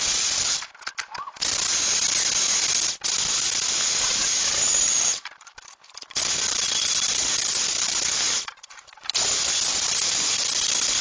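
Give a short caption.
A wire wheel spun by a handheld corded electric drill scrubs a freshly cast Nordic Gold (copper-zinc-aluminium-tin) bar, making a loud steady hissing scratch.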